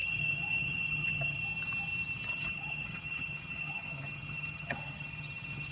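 Night insects shrilling in steady high tones, with faint short rising calls repeating about every half second beneath them.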